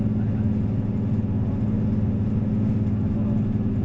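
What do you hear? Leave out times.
Diesel multiple unit train running, heard inside the passenger car: a steady drone from the underfloor diesel engines with a low hum under the rolling noise of the train.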